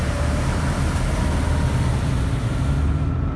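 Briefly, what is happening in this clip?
LS XR3135 compact tractor's diesel engine running steadily.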